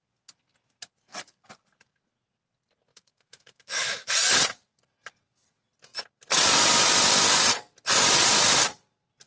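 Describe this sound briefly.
Cordless 20 V power tool tightening the center bolt of a new AC compressor clutch plate, run in short bursts.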